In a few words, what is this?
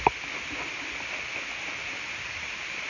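horse eating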